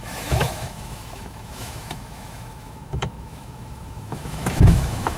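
Plastic overhead room-lamp housing in a car headliner being handled by hand: a few sharp plastic clicks, with one heavier knock about four and a half seconds in.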